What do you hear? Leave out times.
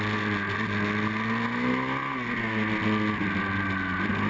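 Onboard sound of a racing pit bike's single-cylinder engine at full effort, its pitch climbing under throttle and dropping sharply again and again as the rider shifts and brakes for the corners.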